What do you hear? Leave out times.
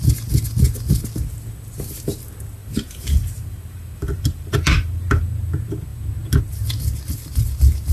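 Hand screwdriver turning the small side-plate screws into a Fin-Nor Ahab 16 spinning reel.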